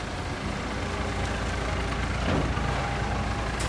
in the traditional market, Traffic Sound, garbage truck on arrival
Zoom H4n
New Taipei City, Taiwan, 18 January